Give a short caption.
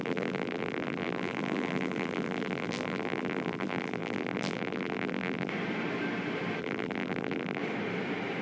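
Automatic tunnel car wash heard from inside the car: water spraying against the windows and cloth brush strips rubbing over the body make a steady churning noise, with a few sharp ticks.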